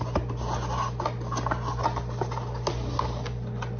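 Cardboard packaging being handled: light rustling with scattered sharp clicks and taps as a folded card is opened and held up.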